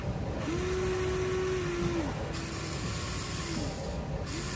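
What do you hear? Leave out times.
Radio-controlled model excavators' small electric motors whirring as the booms and buckets move: a whine that rises as a motor spins up, holds, and falls away as it stops, several times.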